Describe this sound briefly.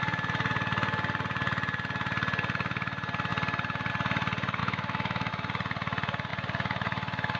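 Two-wheel walking tractor (power tiller) engine running steadily under load as it drags a leveling board through a flooded rice paddy on cage wheels. A thin steady whine rides over the engine.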